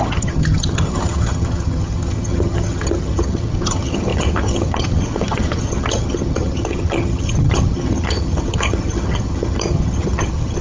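Close-miked chewing of a soft, sugar-dusted Leningrad-style fried doughnut (pyshka), with irregular wet mouth clicks and smacks, several a second.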